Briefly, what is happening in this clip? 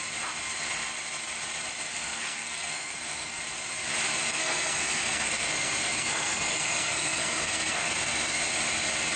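Sawmill vertical band saw running steadily while a log of durian wood is fed through it and sawn lengthwise into planks.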